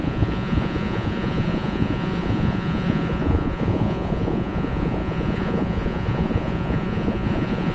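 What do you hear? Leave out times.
Ducati V4 motorcycle engine running at a steady road speed under heavy wind noise on the microphone.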